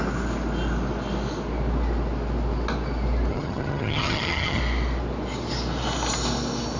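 A child making breathy slurping sips from a small plastic toy cup while pretending to drink, over a steady low hum and hiss of room noise. There is a single light click about two and a half seconds in.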